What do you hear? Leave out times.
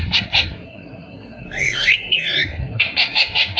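Pet Alexandrine parakeet calling and chattering: a long series of short, bending, whistle-like calls and rapid runs of harsh notes, with short pauses between bursts.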